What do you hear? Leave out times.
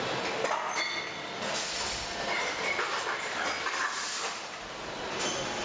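Factory-floor machinery running steadily: injection moulding machines and a parts conveyor belt, with a continuous clatter of small clicks and knocks.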